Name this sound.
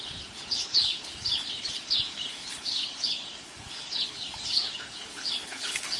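bird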